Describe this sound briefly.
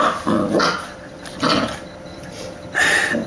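Dachshund puppy barking over and over in short bursts with brief pauses between them.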